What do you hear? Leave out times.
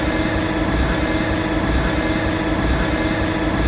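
A Havesino DFQ3500 kraft paper slitter rewinder running with a steady machine hum while its hydraulic loading arm handles the parent roll.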